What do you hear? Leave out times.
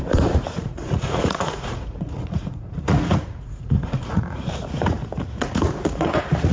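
Cardboard shipping box being cut and pulled open by gloved hands: a scatter of sharp knocks and clicks with rustling and scraping of cardboard.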